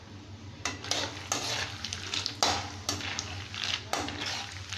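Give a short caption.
A metal slotted ladle stirring and scraping raw peanuts around a metal kadai as they fry in hot oil.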